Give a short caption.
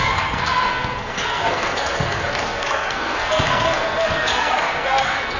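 Live sound of a basketball game in play: crowd voices chattering throughout, sneakers squeaking on the hardwood court, and the ball bouncing.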